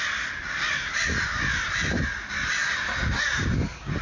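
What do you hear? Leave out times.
A large flock of birds calling continuously, many calls overlapping without a break.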